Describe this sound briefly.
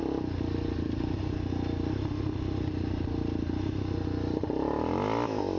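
Rebuilt ATV's engine running as the quad is ridden.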